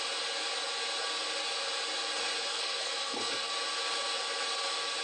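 KitchenAid 6-quart bowl-lift stand mixer running steadily, its wire whisk whipping egg whites into meringue. One short knock about three and a half seconds in.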